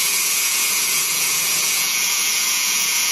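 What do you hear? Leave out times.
Band saw cutting lengthwise through a log: a steady high hiss of the blade running in the wood.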